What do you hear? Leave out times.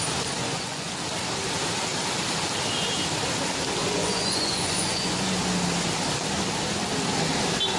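Heavy rain pouring onto a flooded city street, a steady hiss, with vehicles driving through it and their tyres swishing on the wet road.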